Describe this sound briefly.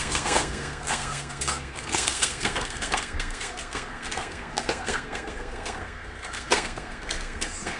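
Foil wrappers of Topps Chrome baseball card packs being torn open and crinkled by hand, with cards handled between.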